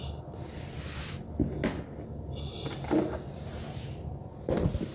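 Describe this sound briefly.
Irregular knocks and bumps of a phone being handled and set in place on a kitchen counter, about eight sharp taps, some in quick pairs, over a low steady hum.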